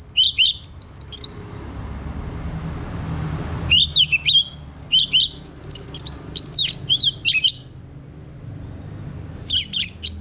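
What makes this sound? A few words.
songbird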